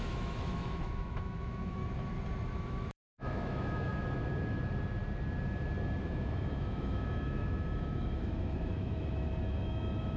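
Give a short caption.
Helicopter turbine engine and rotor running, heard inside the cabin: a steady low rumble with a whine that rises slowly in pitch as the engine spools up for take-off.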